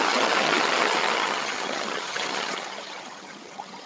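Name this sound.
sea waves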